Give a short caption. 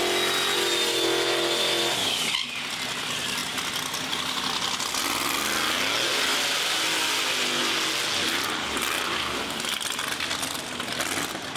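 Drag-racing car engines revving and running at full throttle, loud throughout.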